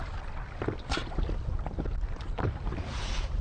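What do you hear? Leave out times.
Waves lapping and slapping against a PVC inflatable boat, with a steady low rumble of wind on the microphone and scattered light knocks.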